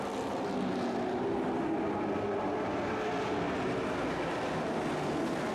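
Dirt-track race truck engine running hard around the oval, a loud, steady drone with no break.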